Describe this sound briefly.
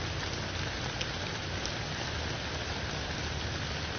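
Steady rain falling through the leaves of a tree onto wet ground and a puddle, with a scatter of separate drop ticks over an even hiss.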